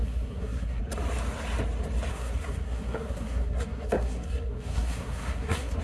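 Masking tape and a brass hinge being handled: a few small clicks and rustles over a steady low rumble.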